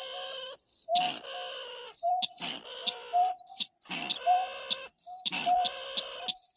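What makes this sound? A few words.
bird calls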